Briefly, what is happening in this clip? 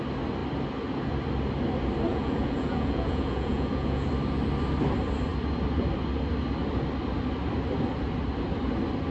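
JR East 209 series 2100-subseries electric commuter train heard from inside the car while running between stations: a steady rumble of wheels on rail with a constant hum.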